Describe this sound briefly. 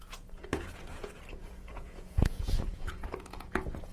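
A mouthful of pepperoni pizza being chewed close to a clip-on microphone.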